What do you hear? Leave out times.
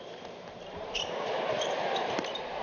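Tennis rally on an indoor court: repeated racket strikes on the ball and short shoe squeaks, over crowd noise.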